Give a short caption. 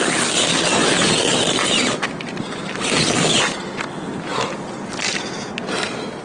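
Giant tractor tire being flipped.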